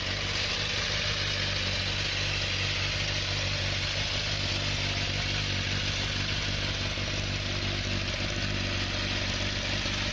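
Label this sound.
motorcycle engine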